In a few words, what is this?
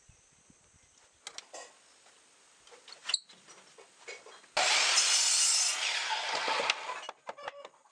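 rooster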